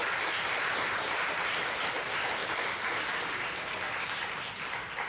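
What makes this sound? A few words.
audience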